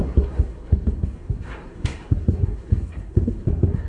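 Marker writing on a whiteboard: an irregular quick run of dull knocks as the marker and hand strike and press on the board, with a couple of brief scratchy strokes about halfway through.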